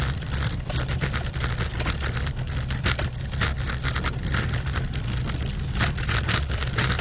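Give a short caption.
Road bicycle rattling over cobblestones: a steady, loud rumble of tyres and frame on the pavé, shot through with constant irregular knocks and jolts.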